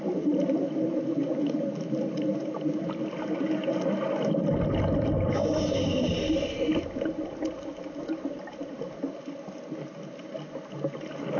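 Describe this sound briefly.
A scuba diver breathing through a regulator underwater.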